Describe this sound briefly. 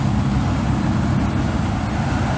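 Long auto rack freight train rolling past.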